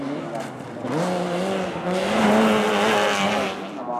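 Rally car engine revving hard as the car accelerates through the bend, its pitch climbing about a second in and then holding high, with a rushing hiss of tyres throwing snow over it in the second half.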